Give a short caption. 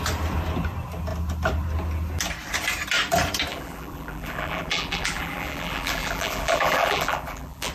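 Handling noise as a vintage Peavey "The Bass" amplifier is taken apart and its power-module chassis pulled from the cabinet: scattered clicks, knocks and taps of metal parts and tools.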